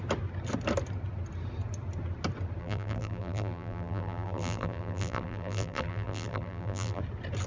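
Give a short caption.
Small ratchet clicking in repeated short runs as a 10 mm bolt holding a seat belt retractor is turned out, over a steady low hum.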